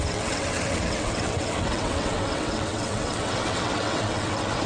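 Flower pot ground fountain firework spraying sparks: a steady, rushing hiss.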